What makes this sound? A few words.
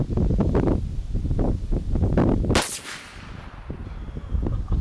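rifle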